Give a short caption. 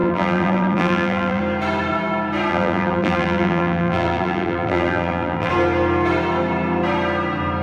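A ring of Taylor church bells being rung full-circle in changes, heard from inside the bell chamber. A rapid, even succession of strikes runs over the low, lasting hum of the big bells.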